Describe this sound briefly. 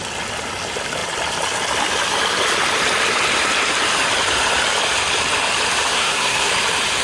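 Whole turkey deep-frying in a pot of hot oil, the oil bubbling and sizzling steadily.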